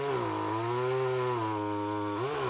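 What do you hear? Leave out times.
Echo CS-2511T top-handle two-stroke chainsaw revved in a run of short throttle blips.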